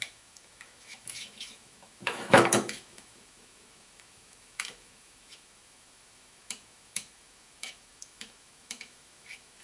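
Small clicks and handling noises as a flat telephone cable's plastic sheath is worked off by hand and with pliers, with a louder rustling scrape about two and a half seconds in and then sparse single clicks of the tool.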